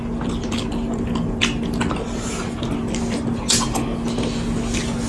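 Close-miked wet chewing and lip smacks of people eating fufu (amala) and egusi soup by hand, with scattered short clicks and one sharp smack about three and a half seconds in. A brief low hum of the voice comes right at the start, and a faint steady low hum runs underneath.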